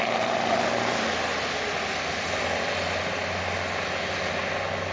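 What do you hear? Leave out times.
Scania 144 530 and 164 480 trucks.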